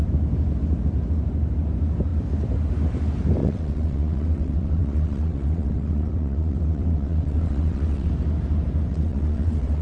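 Wind buffeting the microphone outdoors, a steady low rumble that covers the other sounds.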